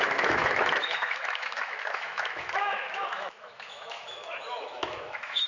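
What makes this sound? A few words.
table tennis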